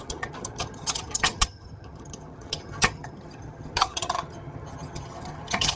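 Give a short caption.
Scattered sharp clicks and metal clinks as pieces of a microwave magnetron's broken ceramic ring magnet are handled against its steel frame.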